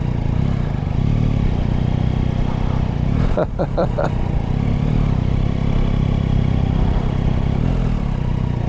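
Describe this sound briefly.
Yamaha Tracer 9 GT's 890 cc inline three-cylinder engine running steadily at low speed in a slow crawl.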